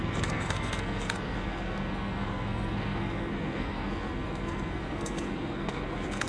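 Diesel-electric freight locomotive approaching under power, a steady low engine drone, with clusters of sharp clicks at the start and again about four and a half seconds in.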